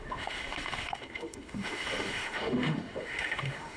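Handling noise from fishing gear and the small aluminium boat, with two sharp clicks about a second in, over a low wash of wind and water. Faint, indistinct voices come in near the end.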